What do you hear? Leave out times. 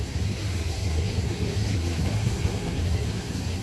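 A CN mixed freight train passing close by.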